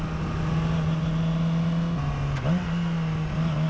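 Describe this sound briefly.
2006 Yamaha R6's 600 cc inline-four engine running at high revs while the sport bike is ridden.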